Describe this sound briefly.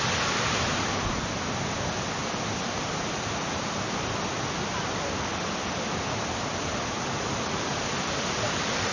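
Steady rush of water from the cascades of Kuang Si Falls spilling over low ledges between pools.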